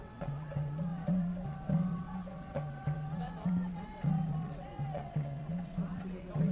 Hare Krishna in the park
Captation : ZOOMH6
Occitanie, France métropolitaine, France, 11 June 2022, 18:00